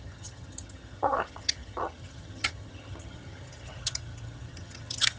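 A tortoise biting and chewing food, making separate crunches and sharp clicks with short gaps between them. The loudest, sharpest clicks come as a quick cluster near the end.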